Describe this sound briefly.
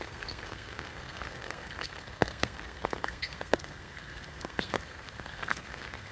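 Steady rain falling on river water and the wet bank.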